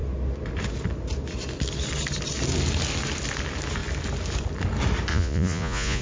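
A broken slab of gym chalk being crushed and crumbled into powder by hand, crackling and crunching densely, starting about a second in.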